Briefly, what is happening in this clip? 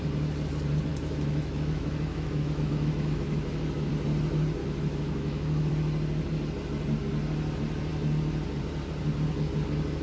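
Small fishing boat's motor running at a steady cruising speed, a constant hum over the rush of water along the hull.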